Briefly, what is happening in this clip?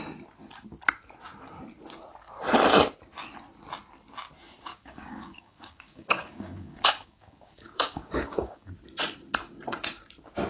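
Eating sounds of fufu and seafood okra soup: chewing, with many short, sharp crunches and mouth clicks coming irregularly.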